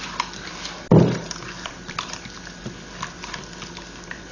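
Fingers beating a runny egg, sugar and oil mixture in a bowl, with small wet splashes and clicks. There is one sharp knock about a second in.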